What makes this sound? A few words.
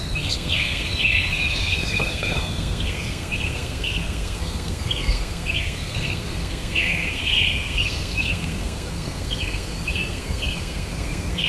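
turkey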